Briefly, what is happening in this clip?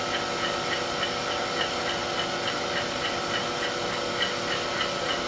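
Stopwatch ticking evenly throughout, timing a breath-hold dive, over the steady hum of an old film soundtrack.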